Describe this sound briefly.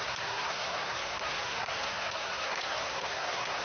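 Stream water running and splashing, with scattered small clicks and knocks through it.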